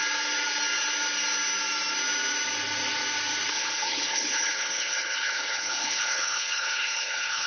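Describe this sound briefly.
Electric motor of a workshop power tool running steadily with a whining hum.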